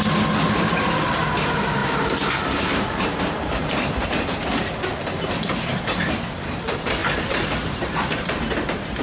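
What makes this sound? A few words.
freight train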